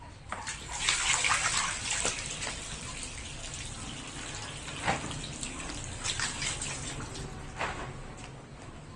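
Water pouring out of an open plastic pipe onto a concrete floor, a steady splashing stream that swells about half a second in and then runs on evenly, with a few light taps. It is the continuous outflow of an improvised pump that runs without electricity.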